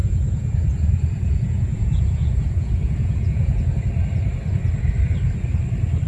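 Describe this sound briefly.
Wind buffeting the microphone: a steady low rumble with no pitch to it.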